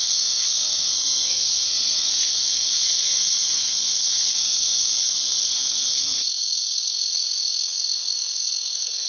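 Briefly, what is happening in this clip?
A dense chorus of cicadas buzzing in the trees: a loud, steady, shrill drone with no break.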